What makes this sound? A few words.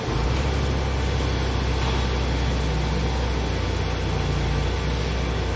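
machining center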